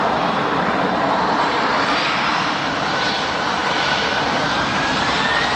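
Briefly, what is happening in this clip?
Jet airliner's engines running loud and steady.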